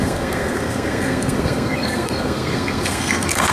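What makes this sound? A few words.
outdoor ambience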